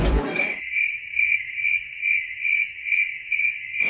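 Cricket chirping: a steady high chirp that pulses about two and a half times a second, starting abruptly under a second in.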